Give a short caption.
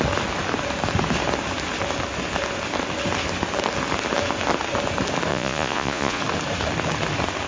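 Steady heavy rain falling on the station platform and tracks, a dense hiss full of fine drop ticks.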